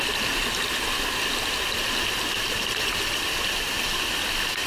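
Small brook trout stream flowing steadily, a soft even rush of water. A few short faint ticks come through about two and three seconds in and again near the end.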